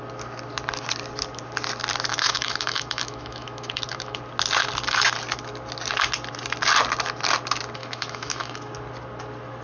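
Foil trading-card pack wrapper being torn open and crinkled by hand, in irregular bursts of crackling for several seconds, sharpest about six seconds in.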